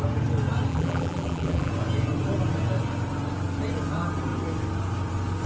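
A steady low mechanical hum, with indistinct voices faintly over it.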